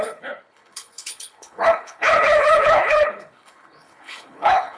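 A dog barking in loud bursts: one at the very start, a longer run around one and a half to two and a half seconds in, and a single short bark near the end.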